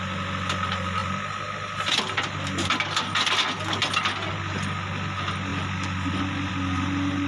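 JCB 3DX backhoe's diesel engine running steadily while the bucket digs in the pit. From about two to four seconds in there is a burst of crunching and crackling as soil and stones scrape against the bucket. A steady whine joins the engine near the end.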